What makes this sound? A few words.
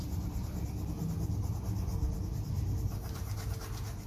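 pencil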